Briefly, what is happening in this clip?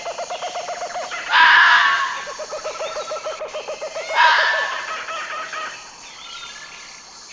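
Fox calling.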